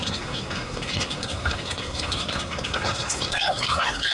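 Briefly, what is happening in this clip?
Light scattered clicks and clinks of a bicycle chain and hand tools being handled.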